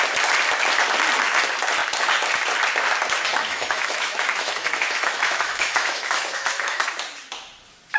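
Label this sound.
crowd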